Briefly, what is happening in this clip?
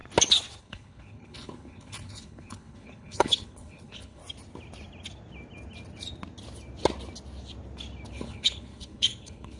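Tennis balls popping off racket strings and bouncing on a hard court during a serve and rally.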